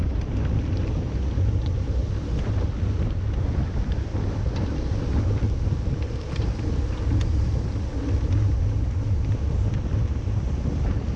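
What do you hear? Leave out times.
Wind buffeting the microphone of a camera mounted on a mountain bike being ridden at speed: a steady low rumble with a hiss above it.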